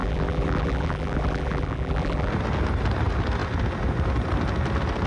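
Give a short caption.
Bajaj Dominar 250 motorcycle's single-cylinder engine running under way at road speed, with heavy wind rush on the microphone.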